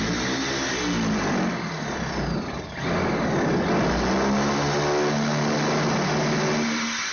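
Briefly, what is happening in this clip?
Handheld power sheet-metal cutter running and cutting into a car's steel roof panel: a harsh motor-and-cutting noise whose pitch wavers as the tool bites into the metal.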